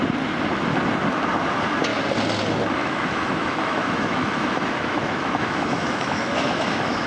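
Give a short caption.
Steady road and traffic noise from a car driving on city streets: an even hiss of tyres and passing vehicles.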